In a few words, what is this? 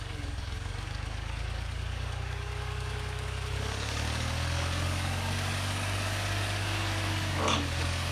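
tractor engine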